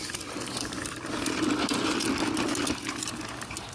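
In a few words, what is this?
toy car wheels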